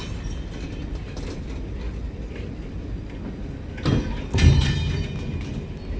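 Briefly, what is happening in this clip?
Loaded flat wagons of a freight train rolling slowly over the rails. There is a steady rumble.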